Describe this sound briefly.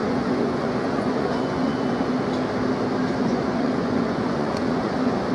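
R32 subway train rolling slowly into an elevated station. Its wheels make a steady rumble on the rails, with a steady low hum under it.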